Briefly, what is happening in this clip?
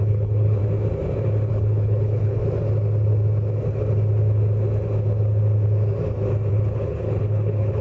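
Twin-propeller airliner's engines and propellers running, heard from inside the cabin as it taxis: a loud, steady drone with a deep hum and a higher whine.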